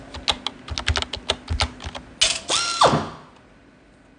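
Sound-logo effects made of mechanical sounds: a quick, irregular run of sharp clicks like typing, then a short burst and a ringing tone that slides steeply down in pitch about three seconds in and fades away.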